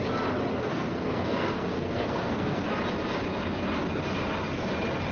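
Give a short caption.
Twin-engine Airbus A330 airliner's jet engines at climb power after takeoff.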